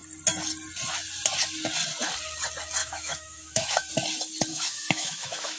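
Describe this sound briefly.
Metal spatula scraping and knocking irregularly against a metal kadai while stirring taro stolons, over a light sizzle. The cooking water has boiled off and the stolons are being dry-fried.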